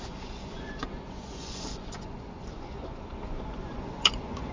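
Car idling, heard from inside the cabin: a steady low hum, with a few small clicks and a short hiss about one and a half seconds in.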